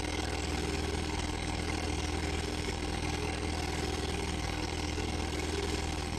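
Loud, steady buzzing drone with many overtones, unchanging in pitch and level.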